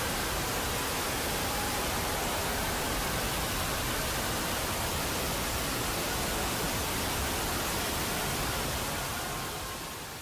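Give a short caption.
Loud, steady wall of static-like hiss, the soundtracks of dozens of videos playing at once blurring together.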